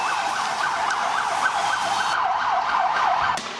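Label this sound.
siren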